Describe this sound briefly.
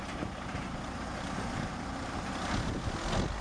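A truck's International six-cylinder turbo diesel running.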